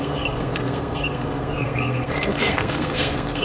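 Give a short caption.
Backyard birds chirping in short, scattered calls over a steady low hum.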